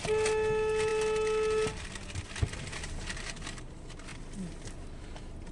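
A vehicle horn sounds one steady blast, about a second and a half long. A single sharp click follows, over steady traffic noise.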